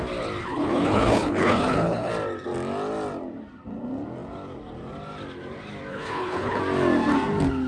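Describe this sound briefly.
Ford Mustang doing donuts: its engine revs up and down in repeated surges, with about five loud peaks, while the rear tyres squeal and skid in a burnout.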